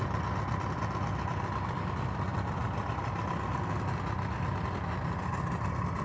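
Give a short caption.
Outboard boat engines idling steadily, with a faint steady tone above the low running sound.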